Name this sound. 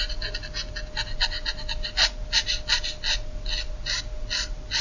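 marker on paper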